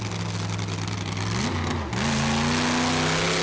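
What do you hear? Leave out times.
Monster truck engine revving hard, its pitch climbing and dropping again and again as the throttle is worked, with several stretches of loud full-throttle noise.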